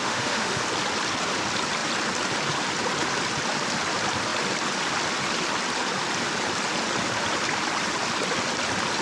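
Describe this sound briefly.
Water of a small, shallow mountain stream running over a little cascade, a steady rushing flow that does not change.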